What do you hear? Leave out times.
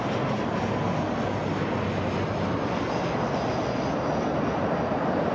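Jet aircraft engines running at a distance: a steady roar with a faint high whine above it.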